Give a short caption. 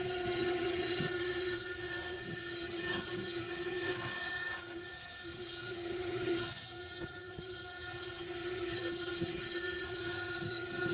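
Stone CNC router spindle whining at a steady pitch while its bit cuts a white stone slab under water coolant, with a rising and falling hiss from the cutting.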